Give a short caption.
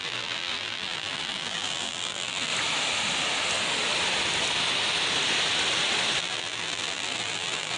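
Waterfall.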